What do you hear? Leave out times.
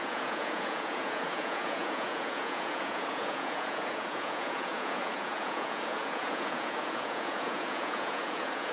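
Shallow mountain stream rushing and splashing over rocks in small white-water rapids, a steady, unbroken rush of water.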